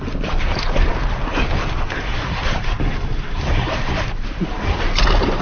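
Water sloshing against the hull of a small fibreglass fishing boat, with a few brief knocks.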